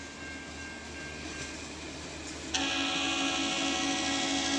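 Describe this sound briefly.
Railroad maintenance-of-way track machines rolling past on the rails, sounding their horns.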